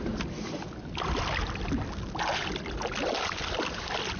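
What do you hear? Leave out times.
A hooked bass thrashing at the surface beside the boat, throwing up water in several irregular bursts of splashing as it is netted.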